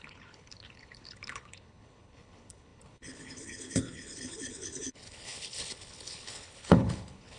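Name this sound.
pouring water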